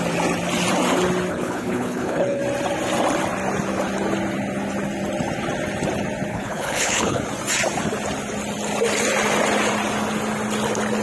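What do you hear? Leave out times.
A motor runs steadily underneath, a low hum whose pitch drifts slightly, over a faint background rush.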